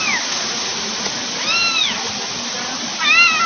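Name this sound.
cat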